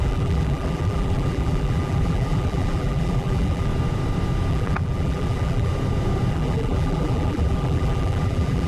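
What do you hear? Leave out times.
Steady cockpit noise of an Airbus A320 on the ground before engine start: a constant low rumble with a few steady high whines from the aircraft's ventilation and auxiliary power unit, unchanging throughout.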